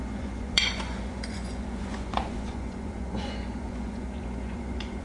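A metal fork clinking and scraping against a ceramic dinner plate, with one sharp clink about a second in and a few fainter taps after it, over a steady low hum.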